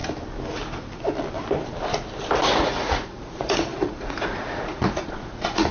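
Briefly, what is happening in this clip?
A long cardboard kit box being handled and turned over on a wooden tabletop: quiet, scattered taps, knocks and rustles.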